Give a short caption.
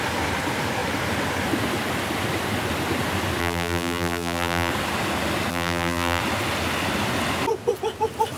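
Steady rush of flowing stream water.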